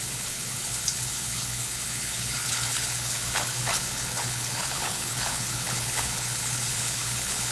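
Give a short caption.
Shredded potato latkes frying in oil in a stainless steel skillet.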